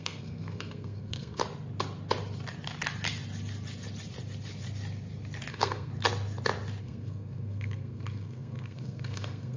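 Plastic felt-tip marker pens clicking and clattering against each other and tapping on paper as they are gathered in a hand and laid down, in irregular small clicks with a quick cluster about six seconds in, over a faint low hum.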